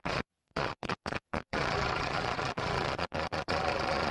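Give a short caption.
Farmtrac 60 tractor's three-cylinder diesel engine running steadily under heavy load while pulling a four-disc plough through the ground.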